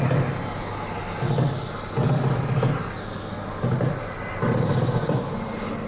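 A run of dull knocks and thuds, roughly one a second at an uneven pace, over a steady low hum.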